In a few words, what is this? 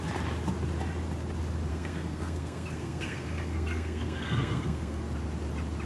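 horse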